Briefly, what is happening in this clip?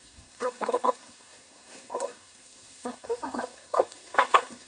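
Chickens clucking in a flock while hens and a rooster peck at scattered eggshells on bare ground. Short, irregular calls come one after another.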